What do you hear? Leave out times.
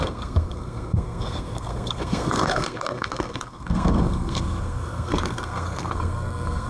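Handling noise from an outdoor AC condenser unit: scattered clicks and knocks as its fan-grille top is moved to get at the compressor.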